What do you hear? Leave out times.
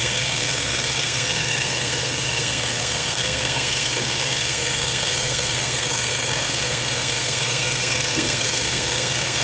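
Steady faint whir and hiss of a 2-inch, 1.7-pound magnet spinning fast on its shaft, driven by a pulsed coil.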